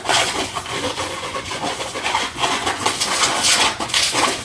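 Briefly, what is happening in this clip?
Inflated 260 latex modelling balloon rubbing and squeaking under the hands as it is twisted into small pinch twists: a string of short, irregular scratchy rubs.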